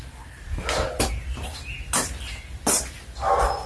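A few faint footsteps on a garage floor, about one a second, and a short, soft pitched sound near the end.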